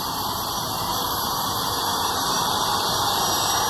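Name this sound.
street ambience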